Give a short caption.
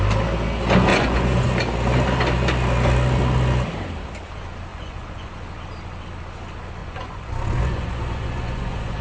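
JCB 3DX backhoe loader's diesel engine running steadily.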